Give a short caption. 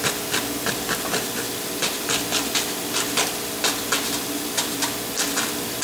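Paintbrush dabbing oil paint onto a stretched canvas.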